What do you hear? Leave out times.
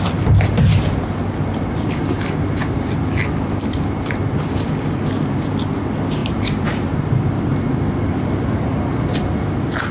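Butcher's knife cutting through a large piece of raw beef on a wooden board: scattered soft clicks, scrapes and taps of the blade against meat and board over a steady low background hum.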